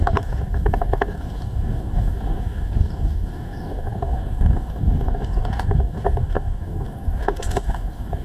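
Mountain bike riding a dirt singletrack trail: a steady low rumble of tyres on dirt and air over the microphone, with repeated bursts of quick clicking and rattling from the bike over bumps.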